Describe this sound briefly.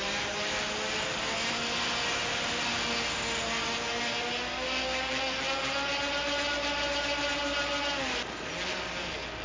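A radio-controlled model airplane's motor and propeller running in flight, heard from a camera on the plane with wind rushing over it. The pitch climbs slowly.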